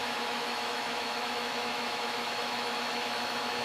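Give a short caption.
A 10 kW resonant-lock induction heater running steadily as it heats an iron billet: an even whirring hum with several steady tones that stays unchanged throughout.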